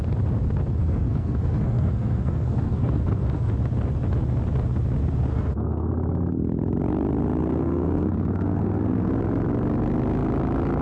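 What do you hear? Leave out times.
Loud V-twin cruiser motorcycle engine running at low revs.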